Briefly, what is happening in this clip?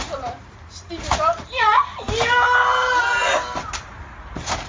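Trampoline bouncing.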